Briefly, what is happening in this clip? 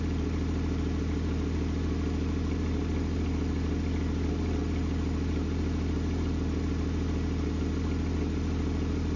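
Porsche Cayman S's 3.4-litre flat-six engine idling steadily through its sports exhaust.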